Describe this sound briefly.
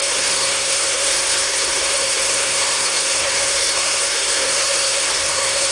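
Drill/driver started slowly.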